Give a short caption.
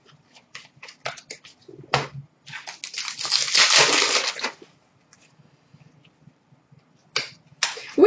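Trading cards being handled and flipped through by hand: brief papery swishes of cards sliding against each other and a few light clicks and taps, with quiet gaps between.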